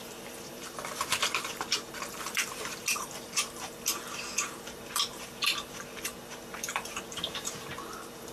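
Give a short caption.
Close-miked mouth sounds of eating.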